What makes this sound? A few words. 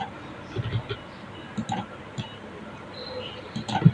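computer mouse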